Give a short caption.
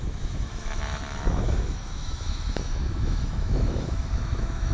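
Align T-Rex 500 electric RC helicopter flying overhead: a high whine from its motor and rotor that shifts in pitch, over a low rumble of wind on the microphone.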